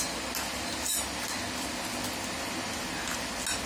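A spoon clinking and scraping against a stainless steel bowl while stirring a thick spice paste. The clicks are scattered and irregular, the loudest about half a second in and another sharp one near the end.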